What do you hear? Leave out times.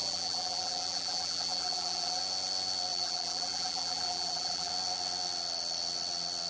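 A Vulcain Cricket mechanical alarm wristwatch's alarm going off: a loud, steady, high-pitched buzz from the alarm hammer vibrating against the membrane in the caseback.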